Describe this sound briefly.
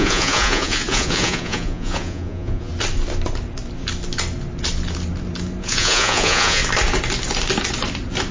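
Foil trading-card pack wrappers crinkling as Donruss Optic baseball packs are slit open and emptied one after another.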